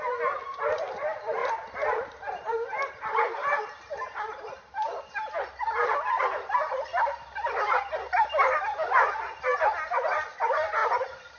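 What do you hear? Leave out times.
A pack of hunting hounds giving tongue: many dogs baying and yelping at once, their cries overlapping almost without a break.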